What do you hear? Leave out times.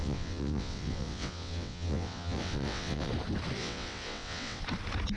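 Mountain bike rolling fast over a gravel track, the tyres rumbling over stones and wind buffeting the microphone.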